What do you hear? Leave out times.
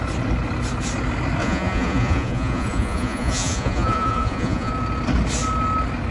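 Mack LR front-load garbage truck with an Amrep body working a dumpster. The engine revs up and down to drive the hydraulic forks as they lift the container overhead and dump it, with a few sharp air hisses and clanks.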